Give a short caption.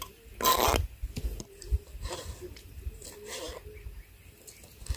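Peeled malta oranges being pulled apart into juicy segments by hand over a plate, heard as a few short bursts of sound.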